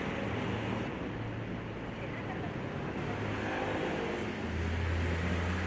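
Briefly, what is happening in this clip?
Outdoor ambience.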